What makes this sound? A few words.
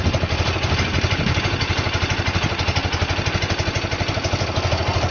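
motorcycle engine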